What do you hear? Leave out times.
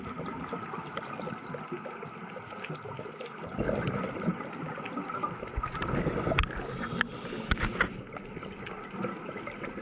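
Recorded underwater.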